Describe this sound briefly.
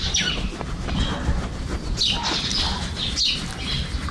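Birds chirping.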